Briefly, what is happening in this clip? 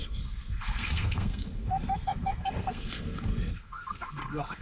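Chickens clucking.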